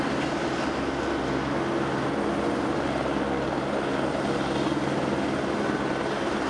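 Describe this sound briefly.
Eurocopter AS350 Squirrel helicopter hovering, its main rotor and single turbine engine making a loud, steady drone.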